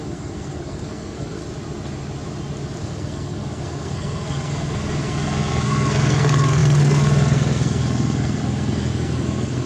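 A motor vehicle engine running nearby, its low hum growing louder to a peak about six and a half seconds in, then fading, with a second swell near the end.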